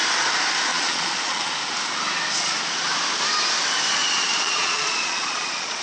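Steady background noise, with a faint falling whine in the second half.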